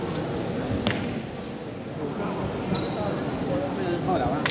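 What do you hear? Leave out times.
A walking stick swung and struck during a tai chi cane form, giving a few sharp cracks and swishes.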